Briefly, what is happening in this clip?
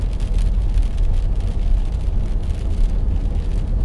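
Steady low rumble of engine and tyre noise inside a car's cabin, cruising at highway speed, about 80 km/h, on a wet road.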